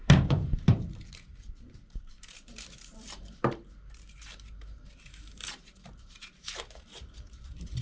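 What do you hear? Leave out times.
Dry, papery onion skin being peeled and torn off by hand, a run of crackling, tearing rustles.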